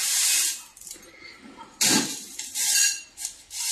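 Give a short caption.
Granular bonsai substrate poured into a ceramic bowl.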